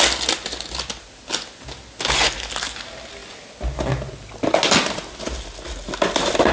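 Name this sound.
card pack wrapper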